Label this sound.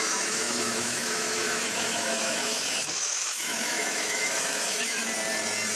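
angle grinder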